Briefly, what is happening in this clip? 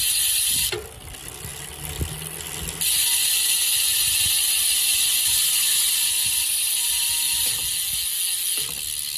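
Powerway R13 rear hub freewheeling: its pawl freehub gives a loud, fast, high-pitched ratcheting buzz as the wheel coasts. This comes in four spells, parted by quieter stretches while the crank is turned by hand. The buzz is rather coarse, not a refined tone.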